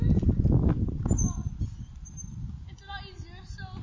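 Wind rumbling on the phone's microphone, loud for about two seconds and then easing off, with faint voices in the background near the end.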